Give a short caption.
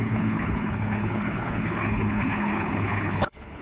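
Wheel loader's diesel engine running under load while working a silage pile, its note rising and falling as it works.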